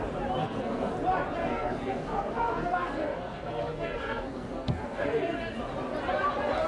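Spectators' chatter: many voices talking and calling out at once in an open-air stand, with one short thump about four seconds in.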